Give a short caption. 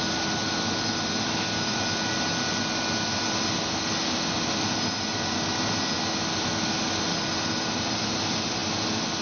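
Blown film machine and its winder running: a steady, even machine hum and rush of noise with a constant low tone, unchanging throughout.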